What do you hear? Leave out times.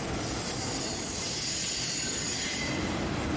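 Double-stack intermodal freight train's well cars rolling past, their wheels squealing in several high-pitched, shifting tones over the steady running noise.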